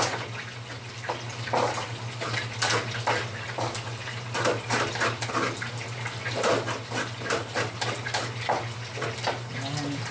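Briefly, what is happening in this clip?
A wooden spatula knocks and scrapes in a pan of fried rice, over the steady sizzle of longganisa sausages frying.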